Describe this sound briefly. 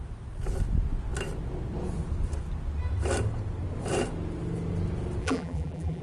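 Handling noise: about six short scrapes and rubs at irregular gaps over a low rumble.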